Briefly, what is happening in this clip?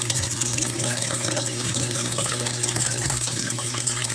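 Water splashing and trickling in a small fish tank, stirred by a running submersible aquarium pump, over a steady hum.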